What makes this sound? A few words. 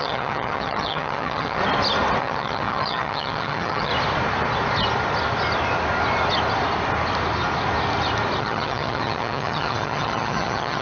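chirping animal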